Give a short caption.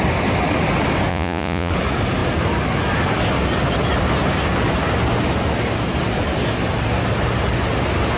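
Ocean surf breaking and washing up the shore: a steady rush of noise.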